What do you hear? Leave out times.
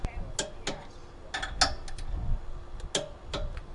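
Ratcheting torque wrench clicking in short irregular strokes as the hitch's L-bracket bolts are tightened to torque spec.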